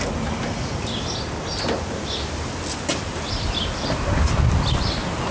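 Wires and jumper-lead clamps being handled and reconnected, with one sharp click about two and a half seconds in. Short, high bird chirps come and go throughout.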